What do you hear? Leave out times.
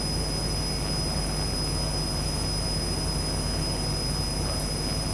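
Steady electrical hum and hiss from the microphone and recording chain, with a low mains buzz and a thin high whine. No speech.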